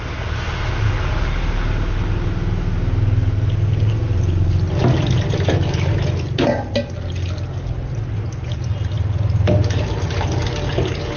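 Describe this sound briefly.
Kitchen tap running into a stainless steel sink while dishes are rinsed and scrubbed by hand.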